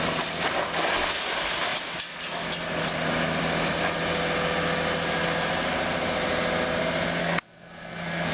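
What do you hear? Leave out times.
High-reach demolition excavator's diesel engine running steadily with a hydraulic whine, with occasional crunching of masonry as the building is pulled down.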